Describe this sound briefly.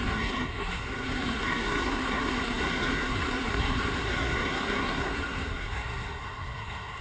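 Dual-sport motorcycle engine running under way on a dirt road, heard from on the bike.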